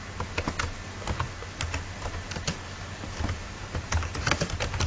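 Typing on a computer keyboard: a quick, irregular run of key clicks as a short phrase is typed.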